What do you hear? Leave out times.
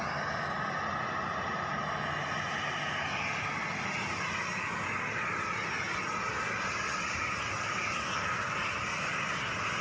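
Boeing 737 airliner's turbofan engines at low power as the jet rolls out along the runway after landing and taxis close past, a steady high whine over a low hum.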